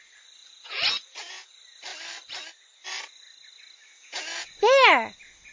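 Night-time insect chirring as a steady high background, with a few short soft clicks and rustles. About four and a half seconds in comes one short, loud vocal sound that rises and then falls in pitch.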